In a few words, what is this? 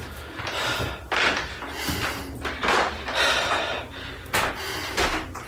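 breathing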